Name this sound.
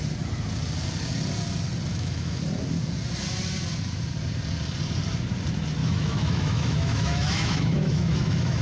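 ATV engine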